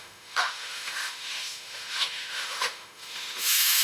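A detangling brush drawn through a wet kinky curly human-hair wig, making soft rubbing, rasping strokes. There is a single sharp click about half a second in and a short burst of hiss near the end.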